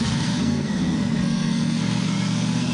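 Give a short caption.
Twin-turbo, resleeved 427 LS V8 of a C5 Corvette at full throttle on a chassis dyno, run at up to 23 psi of boost.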